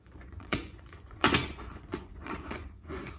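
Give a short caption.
Cardboard box being opened and unpacked by hand: irregular clicks, taps and scrapes of cardboard flaps and a plastic power strip.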